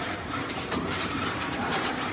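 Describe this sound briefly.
CNC servo multi-colour screen printer running, a quick, irregular clatter of clicks and knocks from its mechanism and the glass bottles it handles.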